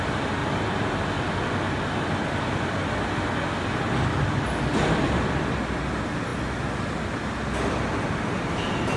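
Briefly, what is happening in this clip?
Steady workshop background noise with no distinct tone.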